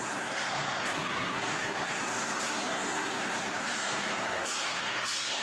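Loud, steady din of an ice hockey game in an indoor rink, with two sharp knocks nearly four and a half seconds in as play reaches the boards.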